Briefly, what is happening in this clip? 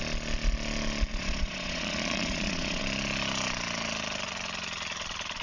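A 3D-printed air-powered engine with a copper-pipe exhaust running on compressed air, its crankshaft bending as it is run until failure.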